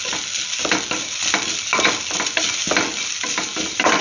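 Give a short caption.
Chopped ginger, sliced shallots and mustard seeds sizzling in oil in a steel pan while being stirred, with many small scrapes and ticks.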